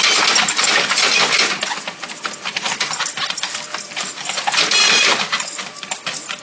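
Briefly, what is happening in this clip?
Small dog walking on a running treadmill: rapid clicking of its claws on the moving belt, with its metal chain collar jingling.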